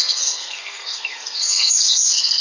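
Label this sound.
bird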